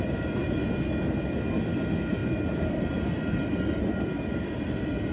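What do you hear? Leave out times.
Freight train cars rolling steadily past at a level crossing: a continuous rumble and clatter of steel wheels on the rails.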